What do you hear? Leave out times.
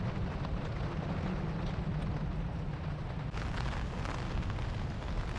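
Steady rain falling on wet pavement, an even hiss and patter.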